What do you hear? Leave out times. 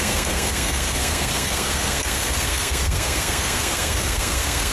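Steady rain, an even dense hiss, over a low rumble.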